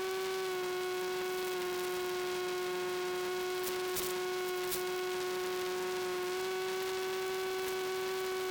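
Electric motor and propeller of a Mini Skywalker RC plane, picked up by its onboard camera, whining loudly at a nearly steady pitch that shifts slightly with small throttle changes. A few faint ticks come about halfway through.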